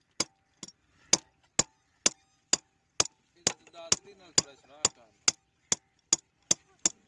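Small hand hammer striking metal in a steady run of sharp blows, about two a second, with a short metallic ring after some of them. The blows come faster near the end.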